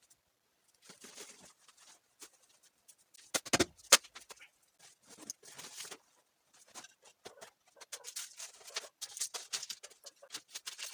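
Bags, a suitcase and books being lifted and shifted about: rustling of fabric and plastic with scattered knocks, two sharper knocks about three and a half seconds in, and a stretch of steady rustling near the end.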